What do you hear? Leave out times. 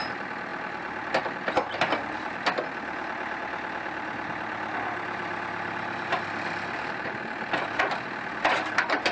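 New Holland LB75 backhoe's four-cylinder diesel engine running steadily while the backhoe boom and bucket are worked. A run of sharp metal clanks.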